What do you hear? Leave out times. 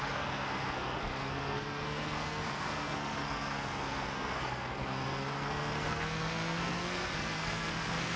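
Motorcycle ridden at speed, with heavy wind rushing over the camera microphone.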